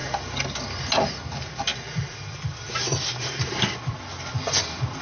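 Metal clicks and clacks of a rear drum brake shoe being fitted by hand onto the backing plate against the wheel cylinder. One sharp click about a second in is the loudest, with a few lighter clicks after it.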